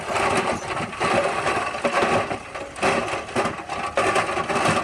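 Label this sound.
dump truck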